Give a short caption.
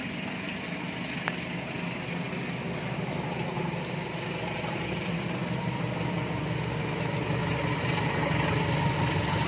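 Approaching train locomotive's engine running with a low hum, growing gradually louder, over the steady hiss of heavy rain.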